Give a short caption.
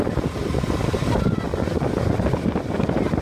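Wind buffeting a microphone moving along a road, over the running noise of traffic and motor scooter engines.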